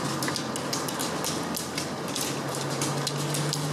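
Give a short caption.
Many roller-ski poles clicking and clattering on asphalt as a pack of skiers double-poles, a dense irregular patter of sharp taps over a steady low hum.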